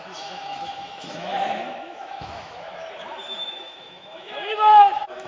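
Handball bouncing on a sports-hall floor during play, with players' shouts; one shout about four and a half seconds in is the loudest sound.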